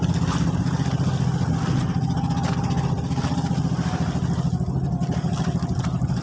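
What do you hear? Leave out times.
Engine of a motorized outrigger boat running steadily while the boat is underway: a low, even drone with a fast pulsing beat.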